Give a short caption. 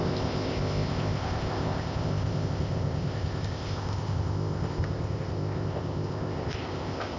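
Waves washing against jetty rocks.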